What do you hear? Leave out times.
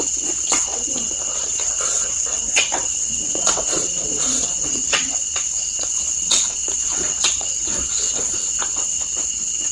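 Steady high-pitched insect chirring, heard as a constant shrill tone.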